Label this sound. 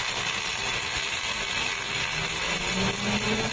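welding arc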